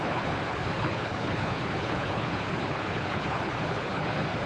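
Waterfall running, a steady, even rush of falling water.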